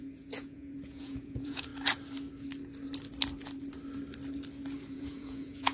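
Adhesive tape being handled and pressed down over folded cardboard: scattered crackling with a few sharp clicks. A steady low hum runs behind it.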